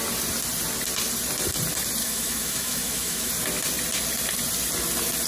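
Garlic and fresh thyme sautéing in a pan: a steady sizzle with scattered sharp crackles.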